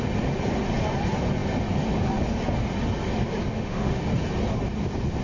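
Passenger train running along the track, heard from on board: a steady, loud running noise of wheels and carriage.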